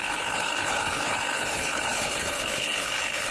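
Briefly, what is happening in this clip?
Oriented PVC pipe extrusion line machinery running, a steady motor whine with several held tones and a pulsing low hum.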